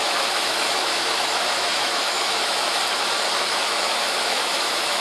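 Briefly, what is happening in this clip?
A steady rushing noise, even and unchanging, with a faint high ticking repeating on top of it.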